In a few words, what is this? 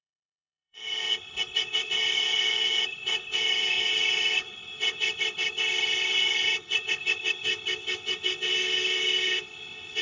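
car horn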